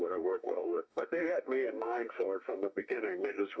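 A man speaking without pause over a telephone line, his voice thin and narrow.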